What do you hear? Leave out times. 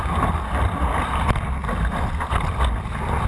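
Water rushing and splashing along a stand-up paddleboard as it rides a breaking wave, with wind buffeting the board-mounted camera's microphone.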